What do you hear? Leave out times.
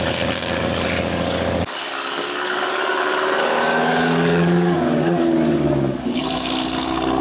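Vintage racing cars driving past one after another under power, their engines running hard.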